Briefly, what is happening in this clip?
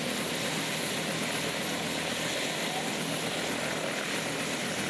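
Bell UH-1H Iroquois (Huey) helicopter running steadily on the ground, its turbine engine and two-bladed main rotor turning with the tail rotor spinning.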